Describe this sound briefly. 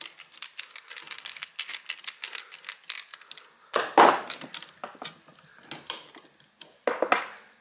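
Screwdriver working the terminal screws of an old two-prong electrical outlet to free its wires: a string of small metal clicks and scrapes.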